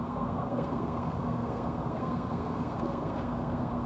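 A steady low machine hum carrying a faint constant tone.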